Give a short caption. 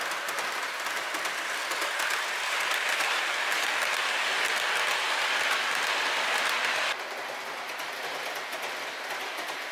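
HO-scale model electric train (KS Model 80 series four-car set with an Endo KuMoYuNi 81) running on the layout's metal track: a steady hissing rumble of wheels on rail.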